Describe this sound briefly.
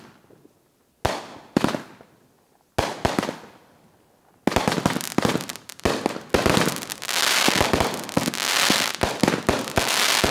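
Consumer aerial fireworks going off in a backyard show. A few separate bangs with short silent gaps come first.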